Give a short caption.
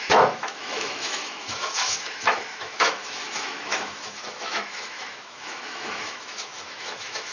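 Hands fitting an oil pan and threading its bolts from under a truck: scattered small metal clicks, taps and scrapes, with a few sharper knocks among them.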